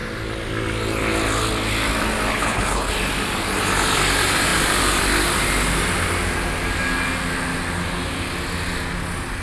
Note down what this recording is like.
Walking through the park, Frogs sound, Tennis sounds